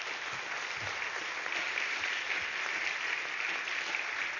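Audience applauding, a steady clapping that tails off just after the end.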